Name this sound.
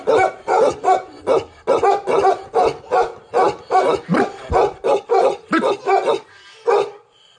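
dog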